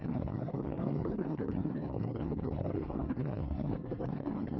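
Steady cabin noise of a jet airliner rolling on the ground: a loud, even rumble of engines and airflow heard from a window seat over the wing.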